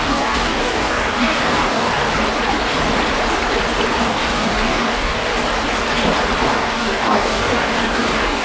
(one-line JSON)
{"title": "Panke, Schönerlinder Weg, Karow, Berlin - Panke river sound a bridge", "date": "2019-02-02 14:50:00", "description": "Berlin Karow, Panke river, water flow at/under bridge\n(Sony PCM D50, DPA4060)", "latitude": "52.62", "longitude": "13.47", "altitude": "51", "timezone": "Europe/Berlin"}